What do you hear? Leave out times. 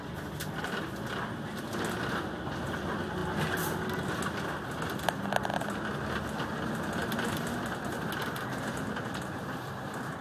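Double-decker bus driving, heard from its upper deck.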